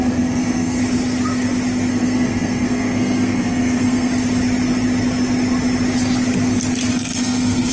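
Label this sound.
soldering iron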